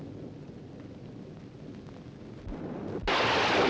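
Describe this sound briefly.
Film thunderclap.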